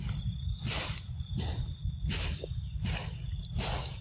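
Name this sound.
grass rustling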